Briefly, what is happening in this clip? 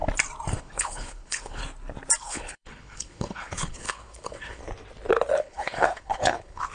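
Frozen ice being bitten and crunched between the teeth: a dense, irregular run of sharp cracks and crunches mixed with chewing, picked up close on a lapel microphone.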